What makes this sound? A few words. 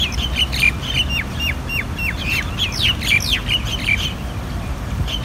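bird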